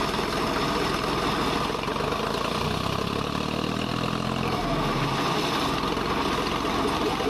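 Sonalika tractor's diesel engine running steadily under load, driving a PTO-operated 4x3 high-head water pump, mixed with the rush of the pump's jet of water spraying from the discharge pipe.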